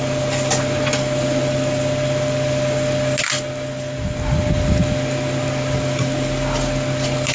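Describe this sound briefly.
Small plastic and metal clicks and taps from a smartphone's frame, display and tweezers being handled during disassembly.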